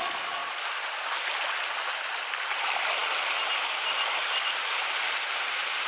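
Steady rushing water noise, even and unbroken.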